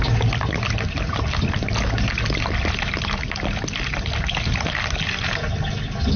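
Water pouring into a plastic basin of fish, splashing and sloshing over them, easing off about five and a half seconds in.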